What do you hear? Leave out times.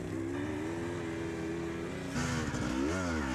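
GasGas enduro dirt bike engine under throttle, its revs rising and falling.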